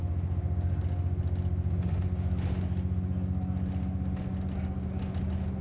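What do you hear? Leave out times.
Double-decker bus engine and drivetrain running steadily under way, heard from on board.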